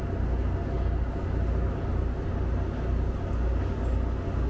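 Steady low rumble of a river water bus's engines running as the boat gets ready to depart, heard from aboard.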